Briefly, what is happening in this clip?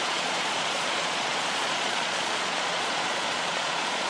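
Steady rush of water, even and without rhythm.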